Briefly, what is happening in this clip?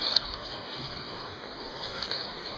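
Steady rush of a shallow creek, with a few faint scrapes and clicks from cleaning out a gutted steelhead.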